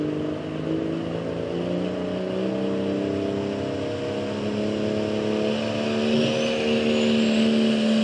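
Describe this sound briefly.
Diesel pickup truck engine at full throttle, pulling a weight-transfer sled.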